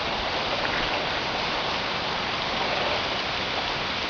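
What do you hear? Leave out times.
A thin waterfall, running low, trickles and splashes down a steep rock face, making a steady hiss of falling water much like rain.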